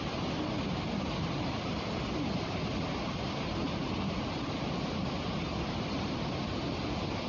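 Steady, unbroken rush of a large river's white-water rapids: the muddy, swollen Jinsha River churning through a narrow rock gorge.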